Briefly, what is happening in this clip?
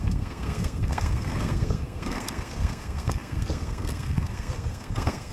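Mountain bike descending a dirt trail: wind buffeting the microphone over the rumble of tyres on dirt and leaves, with sharp clicks and rattles from the bike over bumps.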